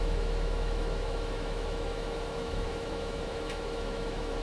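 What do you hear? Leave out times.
MAN Lion's City 12C Efficient Hybrid diesel mild-hybrid city bus running steadily: a constant mid-pitched hum with fan-like whirring over a low rumble.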